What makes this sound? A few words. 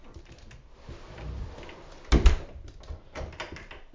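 door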